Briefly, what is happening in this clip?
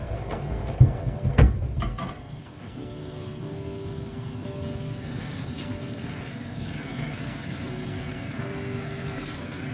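Tap water running into a kitchen sink over pork backbone pieces in a colander as they are rinsed by hand.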